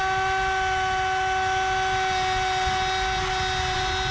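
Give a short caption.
Ridgid compact trim router running at a steady high whine while flush-trimming the edge of new plywood laminated to a boat transom.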